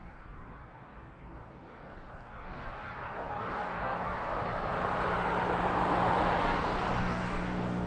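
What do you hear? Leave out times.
Jet engine noise of a Boeing 777 freighter with GE90 turbofans on final approach and landing.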